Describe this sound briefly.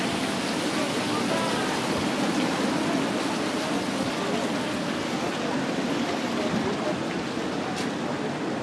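Fountain jets splashing into a stone basin.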